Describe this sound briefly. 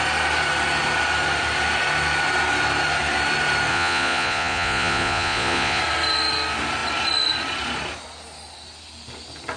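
Corded electric drill boring through steel angle bar with a freshly sharpened twist bit, which throws chips as it cuts.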